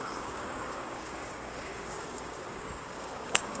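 Steady outdoor background noise with no clear source, and a single sharp click about three and a half seconds in.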